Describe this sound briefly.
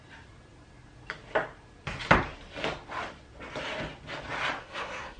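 Packing handling sounds: small jars and bottles being picked up and set down on a table and into small cardboard boxes. Irregular clicks, knocks and light rustling, with a few sharper knocks.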